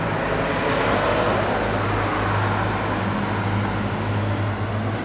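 Street traffic noise, a steady rush of passing vehicles, with a steady low hum underneath. It starts and stops abruptly with the camcorder's cut.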